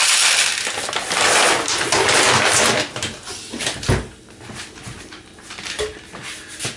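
Dry cat food kibble pouring out of a bag into a plastic bowl, a dense rattle lasting about three seconds, then a cat crunching the kibble in scattered clicks. A dull thump about three and a half seconds in.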